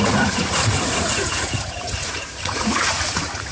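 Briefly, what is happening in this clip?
Water splashing and trickling.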